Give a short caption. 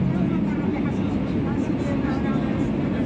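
Metro train running, heard from inside the carriage: a loud, steady low rumble of the train in motion, with faint voices in the background.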